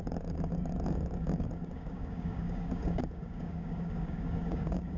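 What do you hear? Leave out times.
Riding noise picked up by a camera mounted on a road bicycle: a steady low rumble and hum of tyres on tarmac and air on the microphone, with frequent small clicks and rattles.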